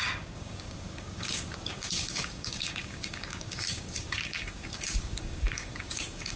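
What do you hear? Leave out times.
A clear plastic piping bag crinkling as it is squeezed, with plastic pearl beads clicking against each other as they are pushed out.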